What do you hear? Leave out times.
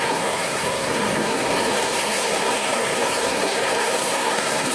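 A motorised machine running steadily: a dense, even mechanical noise with a few faint wavering tones and no letup.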